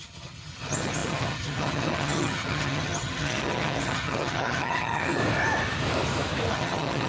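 Steady outdoor background noise with a few short calls from chickens, clearest about four seconds in.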